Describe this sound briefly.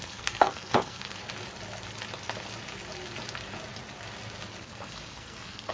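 Grated boiled potato sizzling softly in hot ghee in a non-stick pan on low heat, with a spatula scraping and tapping as it is stirred.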